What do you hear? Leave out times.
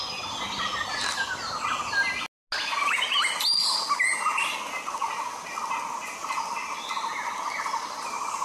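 Forest birds chirping and calling in short, scattered phrases over a steady background drone.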